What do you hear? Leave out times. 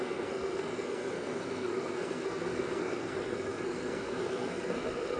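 Small household rice mill running steadily, milling paddy, with a loud even whirr.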